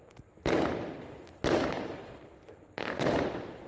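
Aerial fireworks bursting: about five sharp bangs roughly a second apart, each trailing off in an echoing decay.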